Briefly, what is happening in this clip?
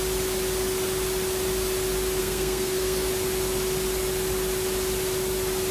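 A single steady, unchanging tone with a fainter lower tone beneath it, over a constant hiss.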